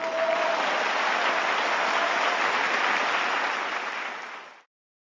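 Concert-hall audience applauding after an orchestral and choral performance ends, a dense even clatter of many hands, fading out about four and a half seconds in.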